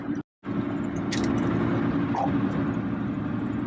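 Car cabin noise while driving: a steady low engine and road hum. It drops out completely for a moment just under half a second in, then carries on, with a faint brief sound about two seconds in.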